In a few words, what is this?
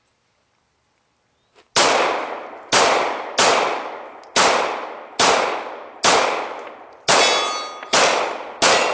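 pistol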